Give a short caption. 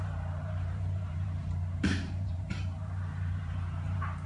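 A steady low mechanical hum.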